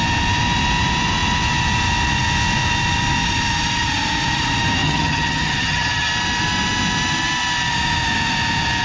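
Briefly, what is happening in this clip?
FPV cinewhoop drone's motors and propellers, recorded on board, giving a steady high whine over a rough low rumble.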